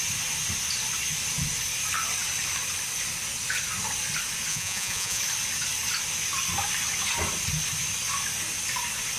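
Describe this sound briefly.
Tap water running steadily from a faucet into a plastic washbasin while a chihuahua is rinsed under it, with scattered small splashes.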